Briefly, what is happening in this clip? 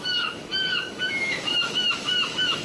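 Sea water washing in slow swells.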